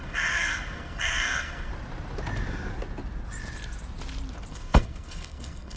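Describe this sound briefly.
Crows cawing.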